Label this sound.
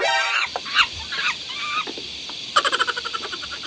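animal calls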